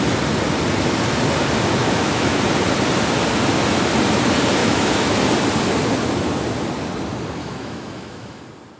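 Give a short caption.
Sea surf breaking and washing over a sandy shore.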